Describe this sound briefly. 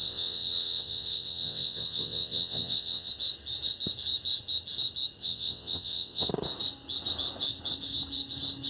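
Dense night chorus of calling animals: a loud, unbroken high trill that pulses rapidly, with a few faint knocks.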